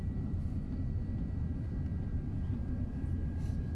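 Steady cabin noise inside an Airbus A380 on its descent: an even low rumble of airflow and its four Rolls-Royce Trent 900 engines, with two faint steady high tones above it.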